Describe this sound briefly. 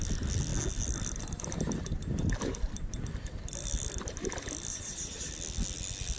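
Spinning reel being cranked.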